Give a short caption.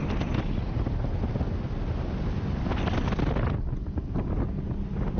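Heavy wind buffeting the microphone aboard a boat on open water, with the rush of water and the boat's running noise underneath.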